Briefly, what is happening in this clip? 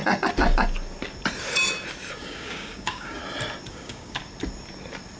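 People eating very spicy seafood papaya salad: hard, hissing breaths and sniffs, with spoons and forks clicking on plates.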